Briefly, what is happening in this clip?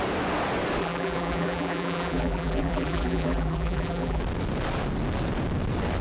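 Suzuki RM250 two-stroke dirt bike engine under hard riding, heard from the rider's helmet camera.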